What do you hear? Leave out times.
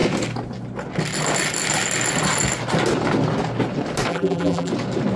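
Mahjong tiles clicking and clacking against each other and the table as players push, draw and line up their tiles, many sharp clicks throughout.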